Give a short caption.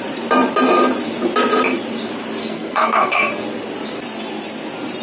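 Kitchenware clinking.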